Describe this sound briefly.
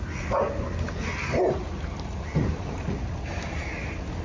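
Crows cawing off and on, short arched calls.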